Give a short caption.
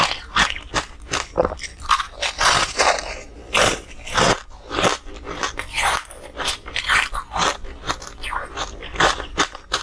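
Close-miked crunching of hard ice being bitten and chewed: a continuous run of sharp cracks and crackles, one bite after another.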